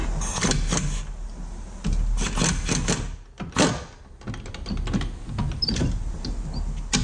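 Impact wrench hammering in several short bursts with pauses between them, working a 17 mm bolt loose through a swivel socket.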